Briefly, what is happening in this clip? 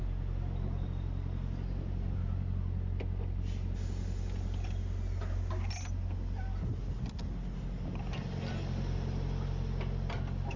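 Semi truck's diesel engine idling steadily.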